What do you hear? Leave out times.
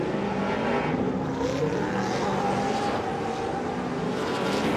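Several off-road race trucks' engines running hard through a corner, their pitches rising and falling as they overlap.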